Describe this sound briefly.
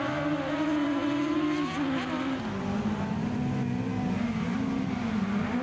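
Several autocross race cars racing on a dirt track, their engines revving up and dropping back again and again as they accelerate and brake through the corners, with overlapping engines at different pitches.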